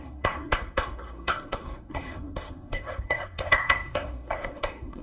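A wooden spoon knocks and scrapes against a frying pan as fried vegetables are pushed off it into a soup pot. It is an irregular run of sharp taps, about three a second, some of them with a brief metallic ring.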